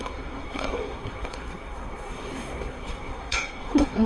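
Close-miked chewing and mouth sounds of a person eating crispy baked chicken, with small ticks throughout. A sharp clink of a metal spoon on a ceramic plate comes about three and a half seconds in, and a brief hum near the end.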